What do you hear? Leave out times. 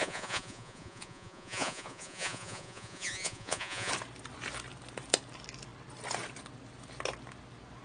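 White slime being stretched and squeezed by hand, giving irregular sticky crackles and small pops.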